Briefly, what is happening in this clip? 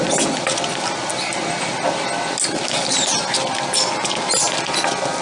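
Hands kneading soft yeast dough for a pizza base in a plastic bowl: faint, irregular sticky clicks and squishes as fingers press and fold the dough against the bowl.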